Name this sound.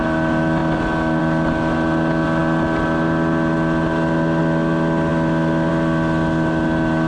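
motorcycle engine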